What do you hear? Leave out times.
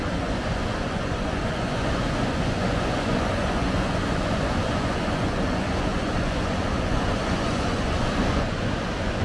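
Steady wash of ocean surf, shifting slightly in level at shot changes.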